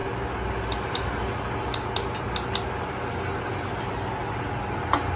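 Hampton Bay Hawkspur ceiling fan running with a steady noise and faint hum. A few sharp clicks break through: a quick run of them about two seconds in and two more near the end.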